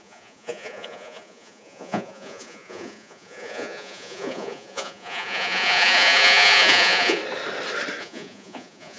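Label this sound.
model train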